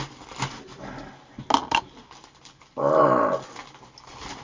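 Plastic packaging being handled and pulled open, with crinkles and clicks in the first two seconds. A short, loud growl about three seconds in, lasting about half a second and dropping slightly in pitch.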